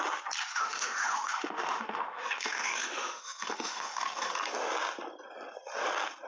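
Close-miked crunching and chewing of hard frozen ice chunks coated in milk powder, dense and continuous at first, then breaking into separate crunches about a second apart near the end.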